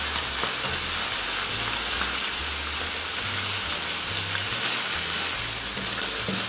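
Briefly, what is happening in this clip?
Chicken pieces browning in hot olive oil in a deep pan, sizzling steadily. Now and then the metal tongs that turn the pieces click and knock against the pan.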